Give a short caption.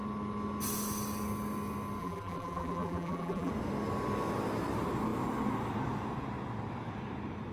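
MAZ 203T electric trolleybus standing at a stop with a steady electrical hum.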